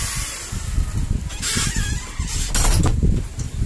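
A wooden interior door swinging open as someone steps through, with rustling movement and one sharp knock about three seconds in as the door is shut.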